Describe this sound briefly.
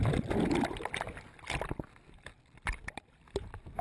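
Seawater sloshing and splashing around a camera bobbing at the surface.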